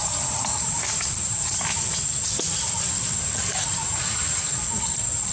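Macaques moving about on dry leaf litter: a few sharp snaps and crackles of dry leaves and twigs, the loudest about a half and two and a half seconds in, over a steady high-pitched hum and a low background rumble.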